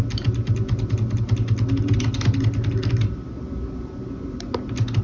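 Rapid, faint clicking from computer controls as a web page is scrolled, about eight clicks a second for some three seconds. A few more isolated clicks follow near the end.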